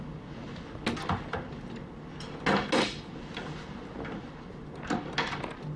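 A coat being taken off a wire hanger on a door hook and put on: light clatters and rustles, the loudest two knocks close together about three seconds in, over faint room tone.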